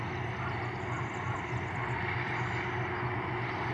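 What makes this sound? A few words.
locomotive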